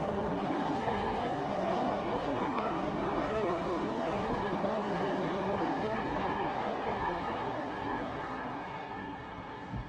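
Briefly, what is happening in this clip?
A train of passenger coaches passing at speed close by, its wheels rumbling and clattering on the rails.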